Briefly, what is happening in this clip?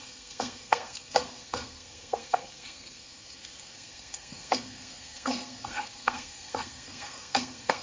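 Wooden spoon stirring and knocking against a non-stick frying pan in irregular strokes, each knock ringing briefly. Under it, chopped onion and garlic sizzle lightly as they sauté in olive oil.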